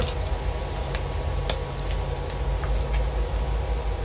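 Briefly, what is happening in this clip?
Pork belly cubes frying slowly in their own rendered fat under a mesh splatter screen: steady sizzling with scattered pops of spitting fat, over a low steady hum.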